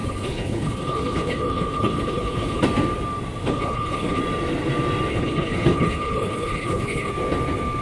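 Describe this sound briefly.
Keikyu 2000-series electric train running, heard from aboard: wheels and motors rolling on the rails.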